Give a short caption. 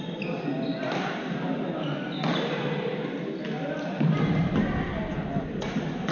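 A badminton rally.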